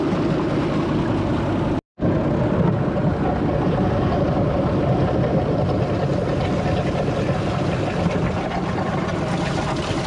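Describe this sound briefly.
John Deere 7710 tractor's six-cylinder diesel running steadily, with water rushing into the Amazone UX 3200 sprayer's chemical induction hopper.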